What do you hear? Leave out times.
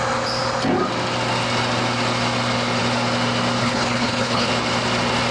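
Hobart 1401 140-quart planetary mixer running with no load: a steady hum from the motor and gearbox.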